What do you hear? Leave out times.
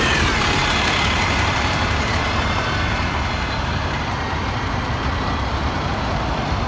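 Alexander Dennis Enviro400 MMC double-decker bus pulling away from the stop. Its engine rumble builds and grows louder.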